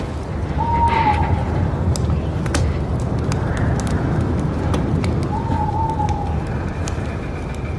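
A bird calling twice, about five seconds apart: each call a short whistled note that slides slightly downward. Faint scattered clicks sound over a low steady background.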